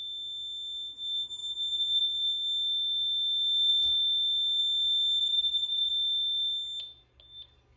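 Honeywell home alarm system's siren sounding a steady, high-pitched alarm tone after a burglary window zone is tripped in a test. It cuts off about seven seconds in and is followed by two short beeps.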